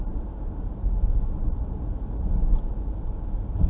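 Steady low rumble of tyre and engine noise inside a moving car's cabin, swelling briefly louder near the end.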